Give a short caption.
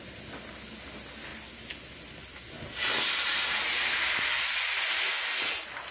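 Spray foam injection gun hissing as polyurethane foam is shot into a closed wall cavity through a drilled hole.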